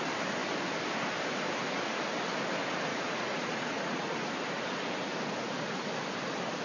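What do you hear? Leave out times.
The Ardèche river in flood, swollen by heavy rain upstream, rushing through rapids: a steady, loud whitewater rush.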